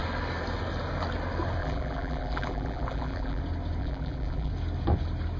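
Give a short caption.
Jackson kayak being paddled in to a boat ramp.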